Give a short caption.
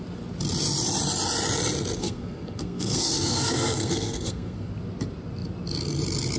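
Knife blade drawn in long, even strokes during final sharpening of its edge.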